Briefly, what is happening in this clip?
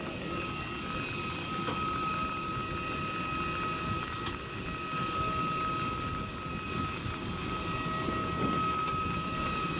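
Jet airliner's turbine whine on the apron: a steady high tone over a low, fluctuating rumble.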